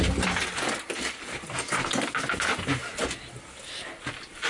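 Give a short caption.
Irregular knocks, clicks and scraping in a small room.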